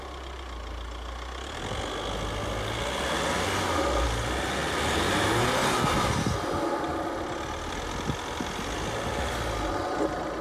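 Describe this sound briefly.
Volkswagen Amarok pickup's engine pulling under load through deep snow, heard from outside the truck.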